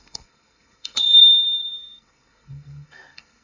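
A single high ding that rings and fades out over about a second, preceded by two faint clicks; a short low hum follows near the end.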